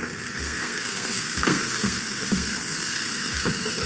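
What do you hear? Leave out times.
Onion, garlic and spinach sizzling steadily as they sauté in a frying pan.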